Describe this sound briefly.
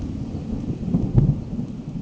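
A peal of thunder.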